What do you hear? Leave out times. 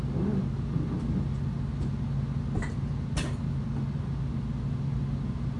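Steady low mechanical hum.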